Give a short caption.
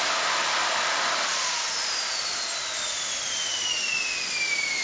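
Home-built turbojet made from a Garrett automotive turbocharger, running with a loud steady rush of exhaust.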